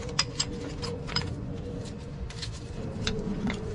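Scattered light metal clicks and taps of hands and tools working at the distributor of a Mack Magnadyne gasoline straight-six, with a faint steady hum behind.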